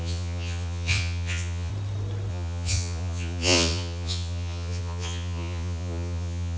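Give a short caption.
Close-up wet eating sounds of kadhi pakoda and rice eaten by hand.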